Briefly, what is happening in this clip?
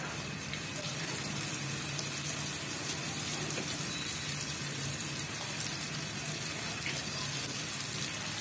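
Flour-coated chicken pieces deep-frying in canola oil in a wok.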